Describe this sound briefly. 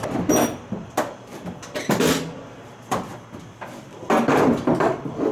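Irregular knocks, bumps and scrapes of a person moving about and handling equipment inside the metal rear fuselage of a Lancaster bomber.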